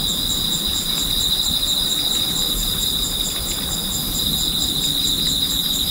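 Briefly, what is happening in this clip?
Crickets chirring steadily: a continuous high trill with a fainter, evenly pulsing trill above it, over a low rumble. Faint soft ticks come from a kitten licking and chewing food off the pavement.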